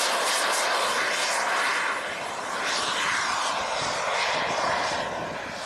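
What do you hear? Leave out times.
Small turbine engine of a radio-controlled model jet spooling up for takeoff.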